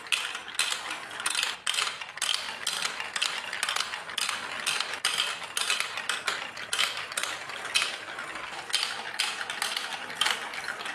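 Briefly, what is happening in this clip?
Plastic balls rolling and clattering down a Lego Duplo building-block marble run's plastic chutes and funnel: a continuous rattle of quick clicks with frequent louder knocks.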